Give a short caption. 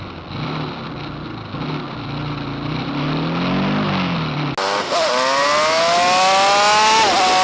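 Motorcycle engine running while riding, its pitch rising and falling with the throttle.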